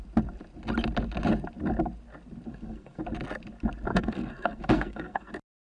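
Muffled underwater sound picked up through a camera's waterproof housing: low rumbling water movement with irregular bumps and knocks as the diver handles an octopus on a gaff. It cuts off abruptly about five and a half seconds in.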